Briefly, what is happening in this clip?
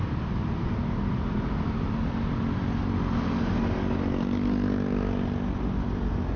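Motor vehicle on the road: a steady engine and road-noise rumble in street traffic.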